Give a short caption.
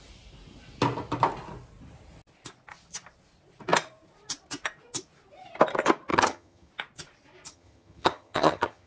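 Glass cupping cups being taken off skin one by one and gathered in the hand, clinking against each other.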